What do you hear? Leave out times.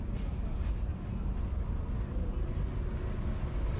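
Wind rumbling on the microphone, a steady rough low buffeting, over the general background noise of an outdoor showground with faint distant voices.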